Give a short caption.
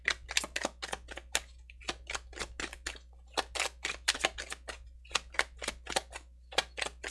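A tarot deck being shuffled by hand.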